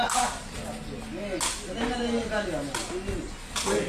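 Two sharp cracks of a sepak takraw ball being kicked, about a second and a half apart, over crowd voices.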